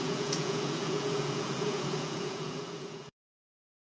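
Pot of lentil soup simmering on the stove: a steady hiss over a low hum, fading slightly before stopping abruptly about three seconds in.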